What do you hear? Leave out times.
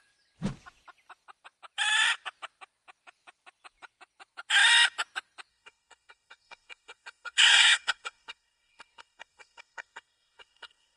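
Female red junglefowl calling.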